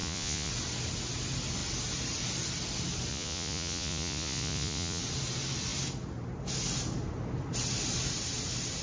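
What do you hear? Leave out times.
Gravity-feed automotive paint spray gun hissing steadily as base coat is sprayed onto a car's panels.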